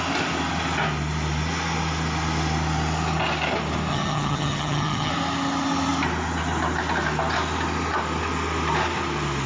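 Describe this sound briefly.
Komatsu PC200 hydraulic excavator's diesel engine running steadily at working revs.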